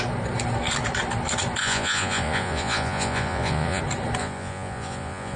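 Small screwdriver tip scraping and picking inside a metal carburetor float bowl to get old seal glue out: a run of faint scratches and small clicks that stop about four seconds in, over a steady low hum.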